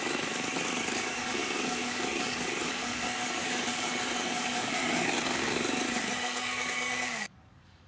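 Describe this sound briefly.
Hinano electric hand mixer running steadily, its beaters whipping egg whites in a stainless steel bowl.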